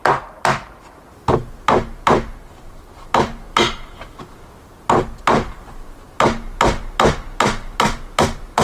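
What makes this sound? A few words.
hammer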